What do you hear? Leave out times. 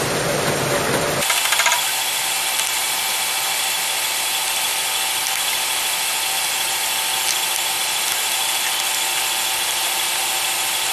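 A few scattered clicks and light metallic knocks from hose-clamp pliers and a spring hose clamp as a radiator coolant hose is pushed back on and clamped, over a steady hiss.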